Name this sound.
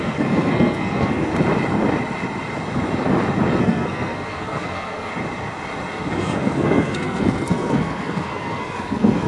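wind, ship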